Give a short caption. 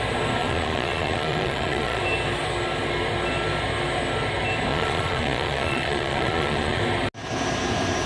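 Steady, loud din of a tunnel washing machine line and its conveyors running in an industrial laundry: a constant dense machine noise with a low hum and a few steady whining tones.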